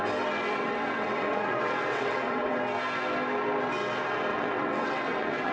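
Several large swinging bronze church bells ringing together, heard close up inside the bell tower, their strokes overlapping in a dense, continuous peal. This is the full peal of the six-bell ring tuned As° c' es' f' g' b'.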